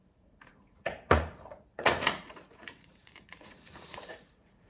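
Plastic felt-tip markers handled on a wooden tabletop: a few clicks from a marker cap, a thump about a second in, then knocks and a scratchy rattle as a marker is put back among the others.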